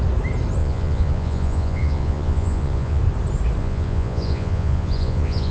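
Outdoor park ambience: a steady low rumble with small birds chirping faintly over it. The chirps come more often near the end.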